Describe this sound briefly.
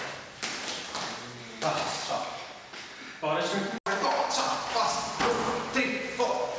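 A man's voice calling out at intervals, with thuds and taps of sneakers landing on a wooden floor during kicking and stepping exercises.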